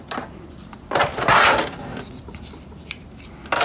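Hard plastic clicks and a scraping rub as the PS4 Pro's plastic hard-drive bay cover is handled against the console casing. The scrape, about a second in and lasting most of a second, is the loudest sound; a few light clicks come before and after it.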